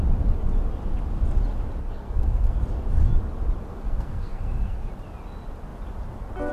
Finch Park, Lake St., Arcadia, MI, USA - Noon Chimes (Trinity Lutheran Church)
At Finch Park, near the tennis courts, the noon chimes are heard from about a block and a half away. A west wind continues to keep the air temperature relatively low on this early spring Sunday. The township's handyman, with a shovel, tidies up the edges of a sidewalk across the street. Stereo mic (Audio-Technica, AT-822), recorded via Sony MD (MZ-NF810, pre-amp) and Tascam DR-60DmkII.